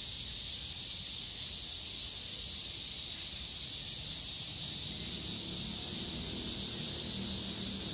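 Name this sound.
insects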